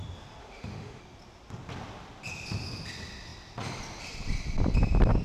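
A basketball bouncing on a hardwood gym floor, with sneakers squeaking on the boards. About four seconds in, a loud low rumbling noise comes in and drowns out the rest.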